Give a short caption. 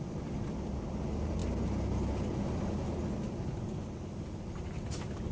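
Chevrolet Blazer driving slowly along a rough dirt track.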